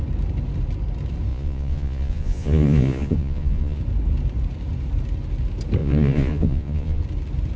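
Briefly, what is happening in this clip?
Car cabin road noise, a steady low rumble.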